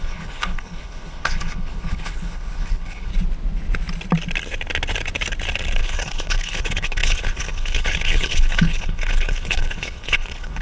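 Long-distance ice skates scraping over thin new lake ice, with a steady hiss of the blades from about four seconds in. The young ice sings around them: sharp pings and cracks, two of which ring down in pitch.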